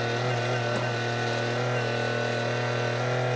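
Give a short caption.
Kubota tractor's diesel engine running steadily under way.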